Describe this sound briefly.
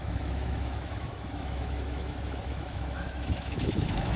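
Hitachi excavator's diesel engine running steadily.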